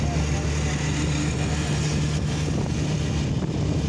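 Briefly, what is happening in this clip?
Engine of the road vehicle carrying the camera, running loudly.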